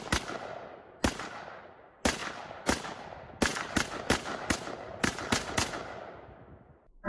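Rapid semi-automatic fire from a 7.62x39 rifle: about a dozen sharp shots in quick, uneven strings, each trailing off in an echo, stopping about six seconds in.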